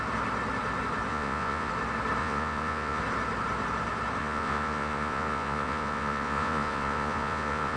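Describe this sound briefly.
Engine of a river passenger launch running steadily under way, heard from on board: a constant loud drone with a steady whine over it.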